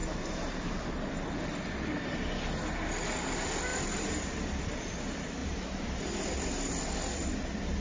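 Steady outdoor street background noise: a continuous low rumble with hiss.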